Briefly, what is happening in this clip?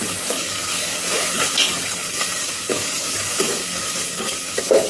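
Oil sizzling in a steel pot as ginger-garlic paste and chopped green chillies fry, with a steel ladle stirring and a few sharp clinks of the ladle against the pot.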